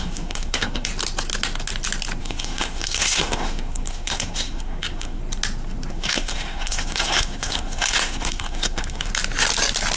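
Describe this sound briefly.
A foil blind bag crinkling in the hands and being torn open: a continuous run of sharp crackles.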